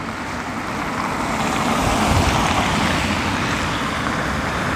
Sound effects > Vehicles
Recording of a car near a roundabout in Hervanta, Tampere, Finland. Recorded with an iPhone 14
automobile, outside, vehicle, car